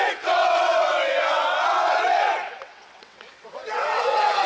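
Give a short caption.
Football team in a huddle chanting together in unison.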